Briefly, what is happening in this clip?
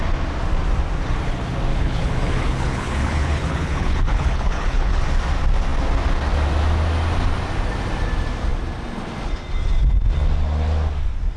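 Heavy-haul diesel semi-trucks pulling lowboy trailers away under load, their engines running loud.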